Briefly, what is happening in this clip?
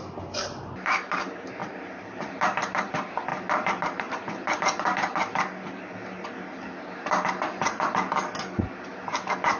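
A steel spoon scraping and clinking against a metal kadai while stirring dry gram flour (besan) as it roasts. It comes in runs of quick strokes.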